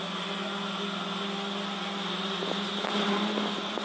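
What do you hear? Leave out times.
A steady low buzzing hum, with a few sharp clicks on top.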